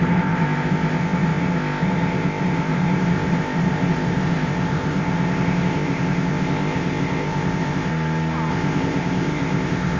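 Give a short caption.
Boat's outboard motor running steadily at constant speed, its even hum unbroken throughout.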